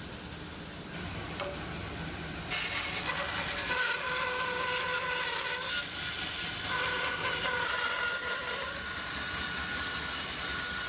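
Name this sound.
bandsaw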